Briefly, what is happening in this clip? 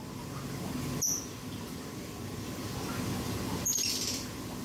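Male Fischer's lovebird in breeding condition, giving about seven sharp, shrill calls. Between the first few calls comes a fast run of even clicking ticks, the 'ngetik' that sounds like lato-lato clacker balls, a sign of a male over-excited by breeding urge.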